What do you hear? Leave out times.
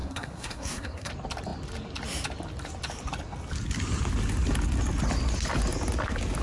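Footsteps on a forest trail: a run of short, irregular crunching steps.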